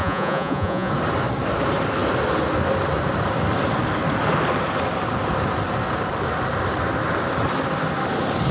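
Steady wind rush on the microphone and tyre noise from an electric scooter cruising at about 30 mph in traffic, with a faint steady whine underneath.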